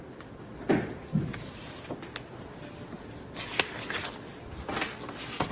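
Pages of a large paperback study book being turned, with paper rustling between about three and a half and five and a half seconds in. A few soft knocks on the desk come earlier, the loudest a little over half a second in.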